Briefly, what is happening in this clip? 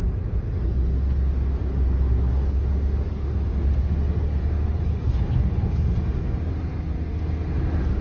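Honda N-WGN kei car driving.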